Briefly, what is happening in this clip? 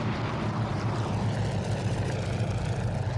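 A Junkers Ju-52 trimotor's three radial engines and propellers running at high power during take-off and a low pass, a steady deep drone with a noisy edge.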